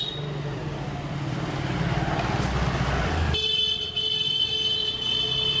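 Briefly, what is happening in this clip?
Motor scooters riding past, engines running.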